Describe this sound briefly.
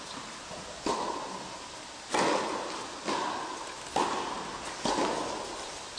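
Tennis ball struck by a racket and bouncing on an indoor court, each hit a sharp pop with echo in the hall.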